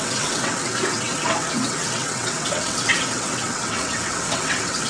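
Steady rushing noise over a low hum, with a few faint light clicks.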